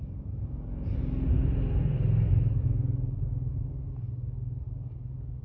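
A road vehicle passing: a low rumble that builds to its loudest one and a half to two and a half seconds in, then fades.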